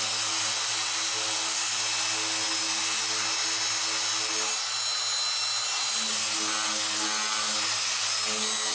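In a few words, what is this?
orbital sander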